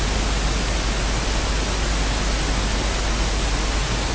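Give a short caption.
Steady hiss of static-like noise across the whole range, with no tones or events in it: the noise floor of the recording.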